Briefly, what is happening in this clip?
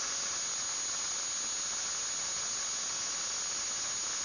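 Modern-brand angle grinder switched on.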